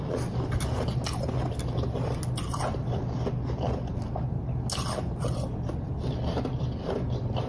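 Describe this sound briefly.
Close-miked biting and chewing of refrozen powdery snow ice.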